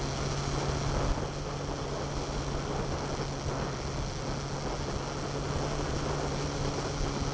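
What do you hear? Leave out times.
Vehicle engine running steadily at road speed under a constant rush of wind and road noise. The engine note shifts in pitch a few times.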